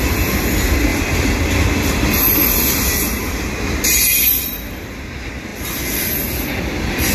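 Freight train of autorack cars rolling past close by, a steady rumble of steel wheels on the rails. Twice, about two and four seconds in, there is a brief high wheel squeal.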